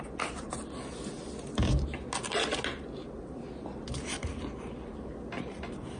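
Hands handling a plastic cornstarch canister: a knock about two seconds in, then a brief crackling rustle, and a few lighter taps later.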